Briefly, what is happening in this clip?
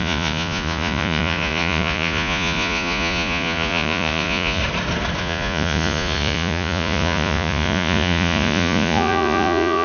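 ALCo WDM-3A diesel locomotive's V16 engine chugging hard under load as it hauls a passenger train past.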